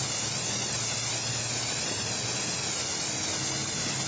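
Aerosol spray can of high-temperature primer spraying in one long, steady hiss that wavers slightly as the can is swept.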